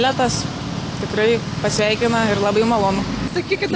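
A woman talking, with a steady low hum of road traffic behind her voice.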